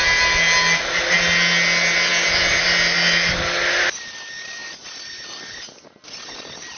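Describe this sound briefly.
Corded angle grinder scuffing the paint on a steel truck tailgate.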